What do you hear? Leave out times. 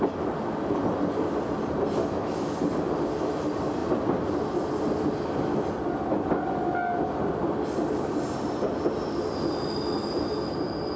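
KiHa 100 diesel railcar rolling over the rails and braking into a station.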